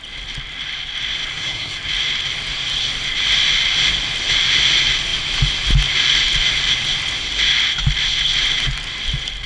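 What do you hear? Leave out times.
Skis hissing and scraping over snow on a downhill run, with wind on the microphone and a few short low thumps.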